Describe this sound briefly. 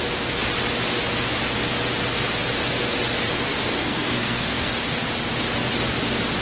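A steady, even hiss with a faint low hum beneath it, unchanging throughout.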